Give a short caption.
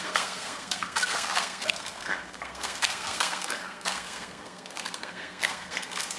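A bull terrier playing with a ball toy on a tiled floor: its claws click and scrabble on the tiles and the toy knocks along the floor.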